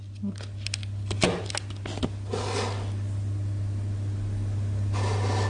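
Light taps and knocks as a drinking glass of water is handled on a countertop, with a sharp clink at the start and soft rustling later, over a steady low electrical hum.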